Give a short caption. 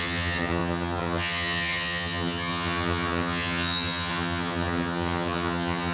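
Freight train of ethanol tank cars rolling past, steel wheels running steadily on the rails.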